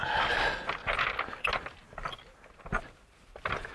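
Footsteps on loose scree: boots crunching and stones clinking and shifting underfoot, with a few separate sharp knocks of rock on rock.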